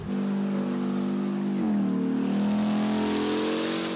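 Tank engine running steadily. About two seconds in, its pitch dips and then climbs as it revs, with a rising hiss over the top.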